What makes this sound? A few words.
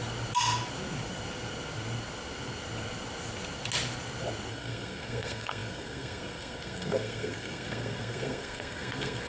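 bubbling water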